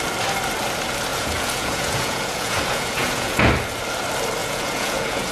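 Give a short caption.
Steady sizzling hiss of pots cooking on a gas stovetop.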